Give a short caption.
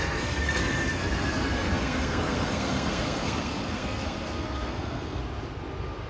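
Boeing 747-400 freighter's four jet engines on final approach, passing overhead.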